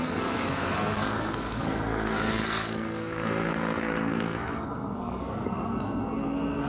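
A motor vehicle engine running steadily, with a steady low hum over a wide rushing noise. A brief hiss comes about two seconds in.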